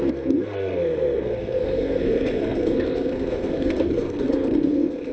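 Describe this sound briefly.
Dirt bike engine running under throttle on a trail.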